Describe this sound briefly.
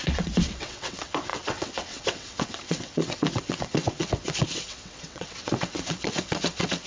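Raw chicken pieces being shaken with flour in a lidded plastic container to coat them: a long run of irregular knocks and thumps of the pieces against the container walls.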